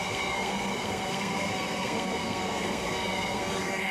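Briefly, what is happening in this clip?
Drax biomass hopper wagons of a freight train rolling past at speed: a continuous loud rumble and rattle of steel wheels on rail.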